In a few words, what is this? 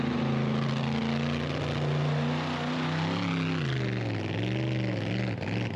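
monster truck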